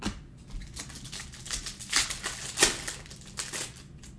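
Trading cards and their plastic pack wrapper being handled: a run of short, sharp crinkles and clicks, loudest about one and a half and two and a half seconds in.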